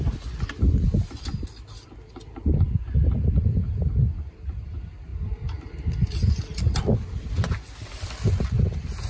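Uneven, gusting low rumble of wind and handling noise on a handheld microphone, with a sharp click about seven seconds in.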